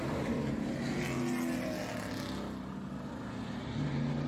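Street stock race cars' engines running at speed as the field laps the oval, several engines overlapping, the sound swelling as a car passes close about four seconds in.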